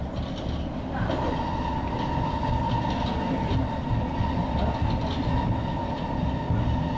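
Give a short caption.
Singapore MRT train running on an elevated track, heard from inside the carriage: a steady rumble of wheels and car body.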